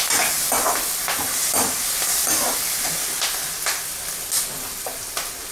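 Onions frying in oil in a kadai, the sizzle slowly fading now that the stove is switched off, while a steel ladle stirs them, scraping and clinking against the pan about once a second.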